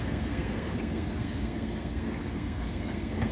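Steady low rumble with a constant low hum, the background noise of a street-side stall, with no clear sound from the knife.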